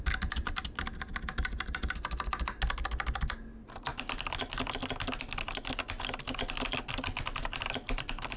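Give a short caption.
Fast typing on a series of Razer Blackwidow mechanical keyboards, one short clip after another with abrupt changes between them.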